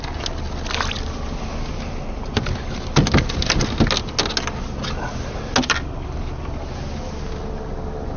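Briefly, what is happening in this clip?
Crappie being handled on the deck of a small plastic boat and released into the water.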